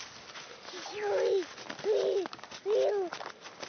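A toddler's voice making three drawn-out calls, each rising then falling in pitch, about a second apart, with footsteps crunching on thin snow over dry leaves.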